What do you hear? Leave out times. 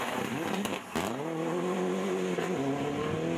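Rally car engines at full throttle, the pitch climbing and dropping again and again as the cars accelerate through the gears.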